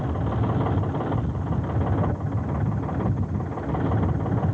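Small fishing boat's motor running steadily: a continuous low rumble mixed with the rush of wind and water.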